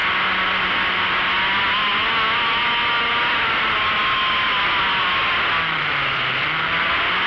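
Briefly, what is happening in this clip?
Onboard sound of a racing pocket bike's small two-stroke engine.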